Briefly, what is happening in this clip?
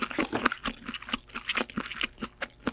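The shell of a steamed crab cracking and crunching as it is broken apart and eaten close to the microphone, a dense run of crisp clicks and crackles, with chewing.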